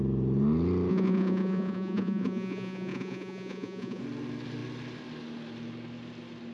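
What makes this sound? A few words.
snowmobile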